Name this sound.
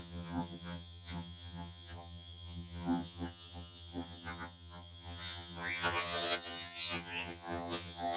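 pig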